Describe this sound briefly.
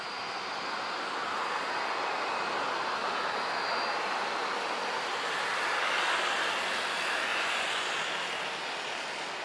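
Airliner jet engines.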